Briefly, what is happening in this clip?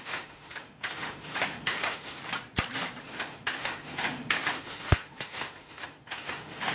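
Wooden handloom being worked by hand: a steady clatter of rapid clicks and knocks from the beater and shuttle as silk cloth is woven.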